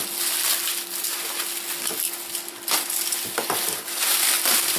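Plastic bubble wrap crinkling and rustling as it is pulled off by hand, with sharper crackles now and then.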